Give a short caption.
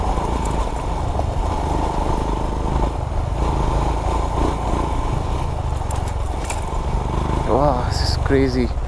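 Royal Enfield Himalayan BS6's 411 cc single-cylinder engine running steadily while ridden along a dirt trail, heard from the rider's position.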